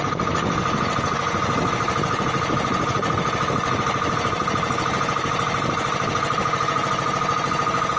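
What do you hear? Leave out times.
Outrigger boat's engine running steadily under way.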